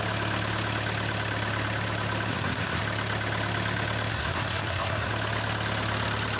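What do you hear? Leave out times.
Old tractor engine idling steadily as it warms up, an even, unchanging running sound.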